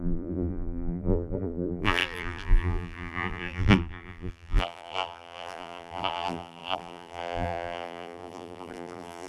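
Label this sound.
water splashing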